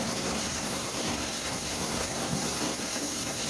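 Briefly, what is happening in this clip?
Two robotic arc-welding torches welding an auto-rickshaw frame.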